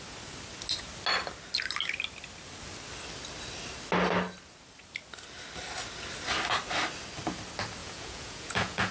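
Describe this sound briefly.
Tableware being handled: a glass mug knocked down on the table and soju poured from a green glass bottle into it. Several separate clinks and knocks.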